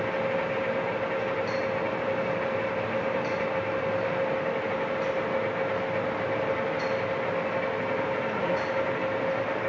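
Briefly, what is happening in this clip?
A 1994 Kingston hollow spindle engine lathe running under power.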